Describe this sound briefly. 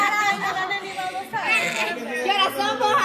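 Only speech: several people talking over one another in Spanish, a room full of overlapping chatter.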